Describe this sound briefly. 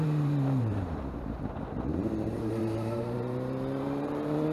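Suzuki GSX-S750's inline-four engine through a Yoshimura R-11 exhaust, heard from the riding seat.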